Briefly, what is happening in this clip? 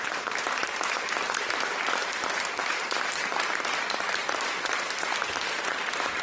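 Audience applauding.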